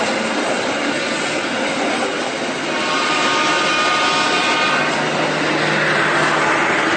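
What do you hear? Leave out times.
Passenger train coaches rolling past on the rails, a steady rush of wheel and rail noise with clickety-clack.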